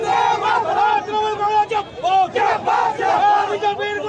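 A crowd of men shouting, many loud raised voices overlapping at once.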